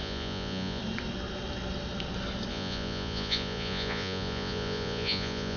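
Steady room noise with two short sharp clicks, about three and a half and five seconds in, the second the louder.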